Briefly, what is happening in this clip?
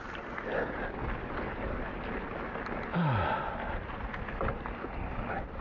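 Specialized Fuse hardtail mountain bike on a wet trail in the rain: tyre and wind noise with a steady high hum.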